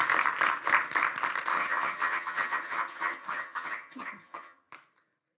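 Audience applauding, the clapping thinning out and then cutting off abruptly a little over four and a half seconds in.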